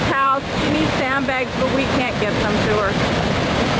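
Muddy flash-flood water rushing through a desert wash in a steady, loud torrent of white water. A person's voice is heard over it, briefly near the start and again in the middle.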